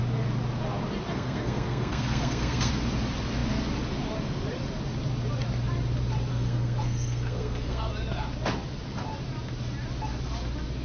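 Store interior with a steady low hum from its machinery and lighting, easing for a few seconds early on. Faint voices sound in the background.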